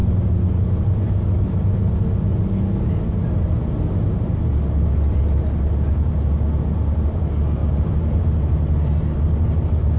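Mercedes-Benz Citaro O530 LE bus's 12-litre OM457hLA six-cylinder diesel engine pulling hard under kickdown acceleration, heard from inside the bus cabin. A loud, steady low drone whose note changes about halfway through.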